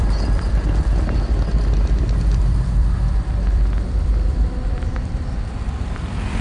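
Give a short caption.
Steady low rumble of city vehicle noise.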